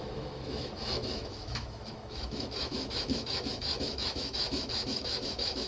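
Small resin ejection-seat casting rubbed back and forth on a coarse sanding stick, flattening its underside where the pour stub was cut off. The sanding strokes are loose at first, then settle into a fast even rhythm of about five a second from about two seconds in.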